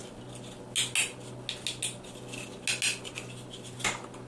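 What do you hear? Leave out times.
Large plastic building blocks clicking and clacking against each other as they are handled and pressed onto a wall of blocks. The clicks come in short irregular clusters over a faint steady low hum.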